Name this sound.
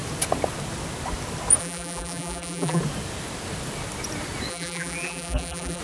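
outdoor ambience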